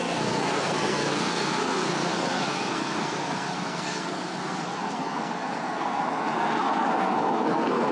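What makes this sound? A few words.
traffic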